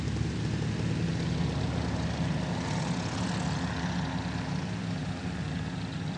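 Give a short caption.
Aerolite 103 ultralight's engine and propeller droning steadily as the plane flies past.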